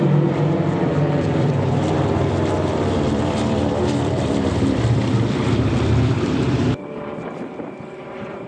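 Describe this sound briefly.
Vintage twin-engine piston propeller aircraft in formation, a Douglas DC-3 with three Beechcraft 18s, flying past with the drone of their radial engines. The sound builds steadily louder as they come overhead, and the engine pitch bends downward as they pass.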